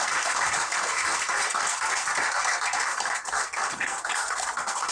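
A small group of people applauding: dense, steady hand clapping.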